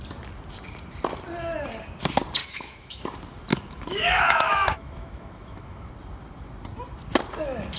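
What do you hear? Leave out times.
Tennis rally.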